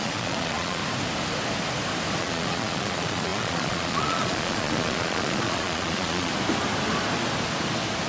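Water gushing through the open sluices of a canal lock gate and churning into the lock chamber as it fills: a steady, loud rushing.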